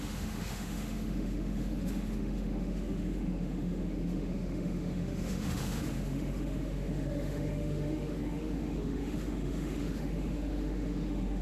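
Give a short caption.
ADL Pointer Dart single-decker bus under way, heard from inside the passenger saloon: a steady engine drone over road rumble. Brief swells of noise come several times.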